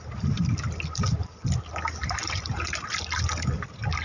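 Sea water sloshing and trickling, with an uneven low rumble.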